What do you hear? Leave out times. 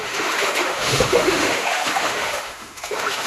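People wading through shallow water on a tunnel floor, the water sloshing and splashing with each stride in uneven surges.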